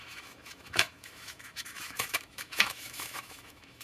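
Cards of a ring-bound swatch book being leafed through and handled: faint rustling with a few soft clicks, the sharpest about a second in.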